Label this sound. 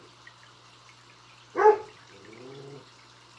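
animal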